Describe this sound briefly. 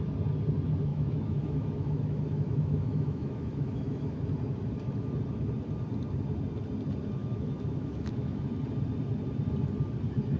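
Cabin noise of a high-wing turboprop airliner in flight: a steady, even drone of engines and airflow, with a faint steady whine above it.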